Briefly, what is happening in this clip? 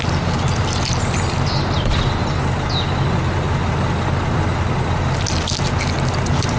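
Steady low engine drone like an idling truck, with a few light clicks and taps over it.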